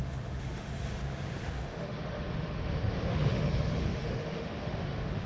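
Wind buffeting the microphone over small waves washing onto a sandy beach, with a wash swelling about three seconds in.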